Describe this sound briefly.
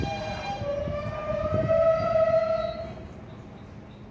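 R160 subway train braking into a station.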